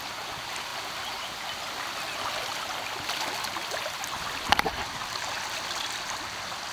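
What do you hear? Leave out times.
Shallow river water rushing steadily over rocks.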